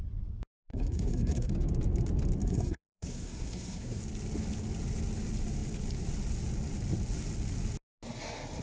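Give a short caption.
Car driving along a road, heard from inside the cabin: a steady low rumble of engine and tyres. It is chopped into several short clips.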